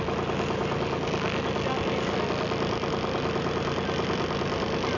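Passenger boat's engine running steadily at an even speed, a constant drone with a strong steady hum.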